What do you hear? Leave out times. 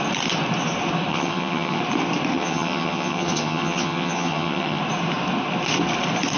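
Clear plastic shrink-wrap on a tablet box crinkling and crackling as fingers pick at it and peel it off, in a few short crackles.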